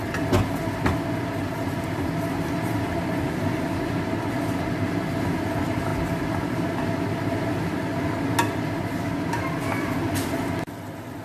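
Tomato-and-curd masala gravy cooking in a hot kadai, a steady sizzling noise under a low hum. The stirring spoon clicks against the pan a few times, and the sound drops off suddenly near the end.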